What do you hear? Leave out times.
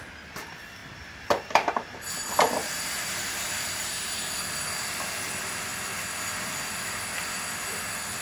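Sharp knocks and clatter of wood and tools being handled on a building site.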